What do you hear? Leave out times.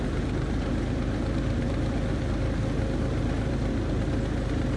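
Engine of a water-well boring rig running steadily, with a constant hum through it. Muddy drilling water gushes from the rig's discharge pipe into the pit.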